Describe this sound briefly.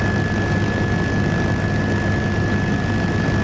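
Helicopter in flight heard from inside the cabin: a steady low engine and rotor drone with a thin, steady high whine above it.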